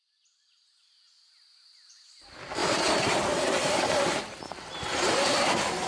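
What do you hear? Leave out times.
Sur-Ron electric dirt bike being ridden hard on a dirt track: a wavering motor whine over a loud rush of tyre and riding noise, swelling and dipping with the throttle.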